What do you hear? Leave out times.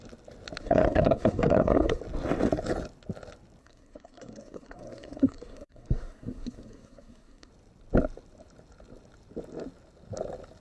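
Muffled underwater noise through a camera's waterproof housing on a dive.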